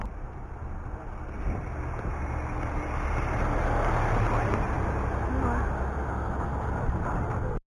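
A tipper lorry passing the horse and rider on the road: steady engine and tyre noise that builds and stays heavy, then cuts off suddenly a little after seven and a half seconds in.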